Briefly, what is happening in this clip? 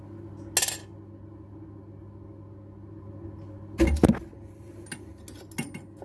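Small metal parts of a basin mixer tap (braided flexible hoses, threaded fixing stud, washer) clinking and jangling as they are handled and fitted against a ceramic basin.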